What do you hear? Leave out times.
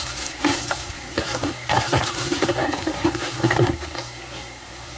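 Cardboard motherboard box and its cardboard insert being handled: scattered taps, knocks and rustles in two spells.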